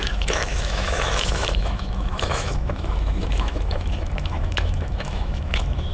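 Wet tearing and squelching of gravy-soaked whole country chicken pulled apart by hand, with close-up chewing: irregular sharp clicks and crackles over a steady low hum. The sound drops out for an instant just after the start.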